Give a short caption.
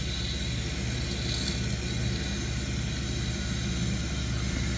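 Washing machine running behind a wall: a steady low drone with a rhythmic pulse, strong enough to shake the water in the toilet tank.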